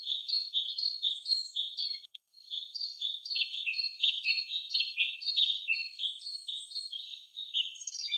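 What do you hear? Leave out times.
Birdsong.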